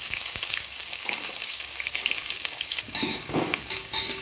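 Chopped onions sizzling in hot oil in a metal pot, the hiss loudest just after they go in. A metal slotted spoon scrapes and clicks against the pot as they are stirred.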